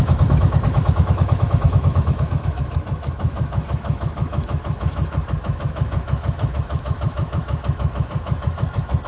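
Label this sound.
boat engine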